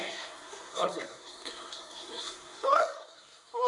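A man crying out in short 'ah' gasps, four times about a second apart, under a cold shower; the steady spray of the shower water runs between the cries.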